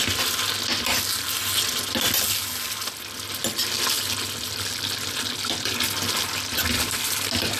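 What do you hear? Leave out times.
Chicken mechado simmering in its sauce in a stainless steel pot, a steady bubbling hiss over a low hum.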